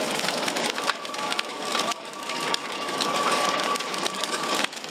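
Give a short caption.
Large structure fire burning: a dense rush of flame noise full of crackling and popping from burning wood framing.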